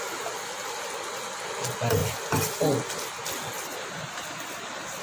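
Spatula scraping and knocking against a non-stick frying pan as fried chicken is scooped out, a few strokes about two to three seconds in, over a faint steady hiss.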